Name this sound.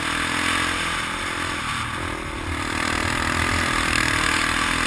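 vehicle engine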